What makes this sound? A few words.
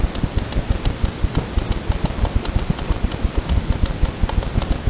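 clicking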